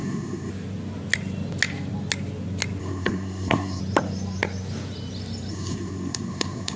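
A run of eight sharp, evenly spaced taps, about two a second, followed by a few fainter clicks near the end, over a steady low hum.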